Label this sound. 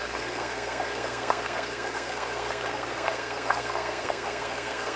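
water pump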